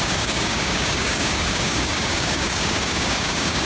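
Steady rushing of a mountain stream cascading in white water down a narrow rocky gorge.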